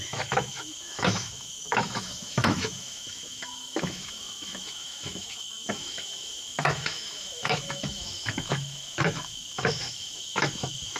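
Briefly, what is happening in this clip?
A steady high-pitched drone of tropical forest insects.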